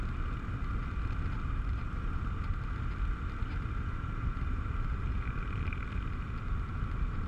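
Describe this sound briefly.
Harley-Davidson V-twin motorcycle cruising steadily at highway speed: a constant engine drone mixed with heavy wind rush over the microphone, with no changes in pace.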